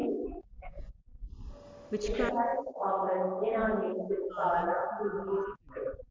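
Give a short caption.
A person's voice talking indistinctly.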